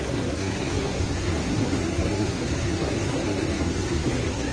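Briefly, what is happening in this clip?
Fast mountain river rushing over rapids: a steady, loud roar of water.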